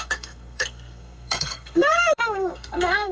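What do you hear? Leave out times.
A spoon clinking and scraping against ceramic plates and a cooking pot as food is dished out, in short sharp knocks scattered throughout.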